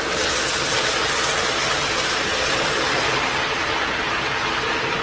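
Steady sizzling of cabbage and mixed vegetables frying in a large pot without water, with a faint steady hum underneath.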